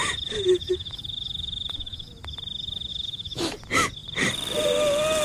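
Night ambience: a steady, high, pulsing insect trill like a cricket's, broken by a few short animal calls, two of them close together about three and a half seconds in. About four and a half seconds in, a wavering tone over a hiss sets in.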